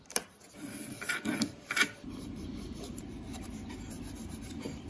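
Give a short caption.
Woodworking sounds: wood being handled, rubbed and scraped, with scattered clicks and knocks.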